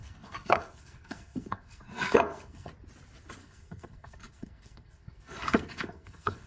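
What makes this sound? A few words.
wood knocking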